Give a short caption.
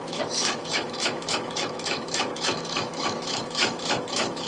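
Domestic electric sewing machine stitching a narrow edge seam at a slow, steady speed, each needle stroke ticking in a fast even rhythm.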